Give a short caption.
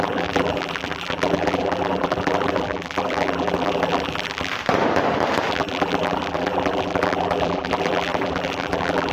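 A close barrage of fireworks going off without pause: rapid popping and a dense crackle of bursting shells and crackling stars, with a few brief lulls.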